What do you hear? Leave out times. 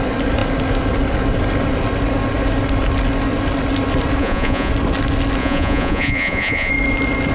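Bicycle riding along a paved path: a steady rush of wind and tyre noise with a steady hum underneath.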